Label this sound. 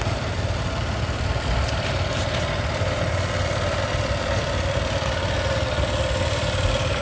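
motorboat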